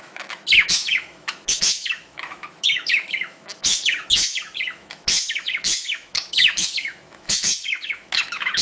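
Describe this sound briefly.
Budgerigars chattering in rapid runs of high chirps and warbles, one after another, while the male mounts the female to mate.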